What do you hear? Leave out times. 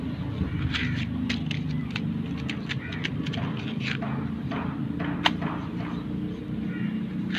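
Firecrackers popping: scattered sharp bangs, several close together at times.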